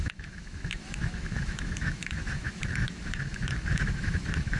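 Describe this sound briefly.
Wind buffeting the microphone and water rushing past on the deck of a fast naval patrol boat running at speed. A steady high-pitched whine runs through it.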